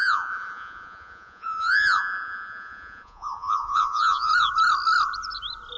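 Birdsong: two loud swooping whistles over a steady high tone, then from about halfway a rapid warbling trill with quick high chirps. The abrupt start suggests a recorded bird-sound track.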